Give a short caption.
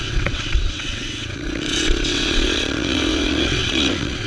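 Yamaha TT-R230's single-cylinder four-stroke engine running under throttle, its note rising and falling with throttle and gear changes, with knocks and rattles from the bike over the bumpy dirt trail.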